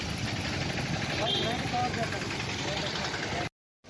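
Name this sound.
street traffic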